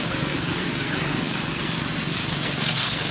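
A steady low hum, with a few faint rustles of a baby macaque stepping through grass and dry leaves, clearest near the end.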